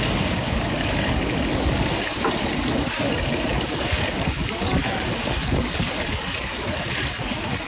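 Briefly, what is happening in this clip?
Low, uneven rumble of wind buffeting the microphone of a handlebar-mounted camera on a moving bicycle, mixed with the bicycle's tyres rolling over brick paving.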